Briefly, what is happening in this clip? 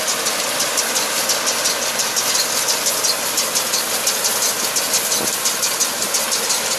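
Tractor's diesel engine running steadily as it pulls a round baler gathering rice straw, with a fast rattling clatter from the baler.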